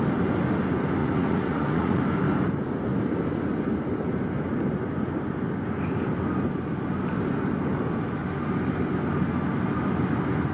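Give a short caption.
Kenworth semi truck's diesel engine running steadily at low speed.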